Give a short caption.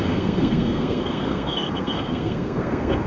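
Airflow buffeting the action camera's microphone in paraglider flight: a steady rushing of wind that swells and eases in gusts.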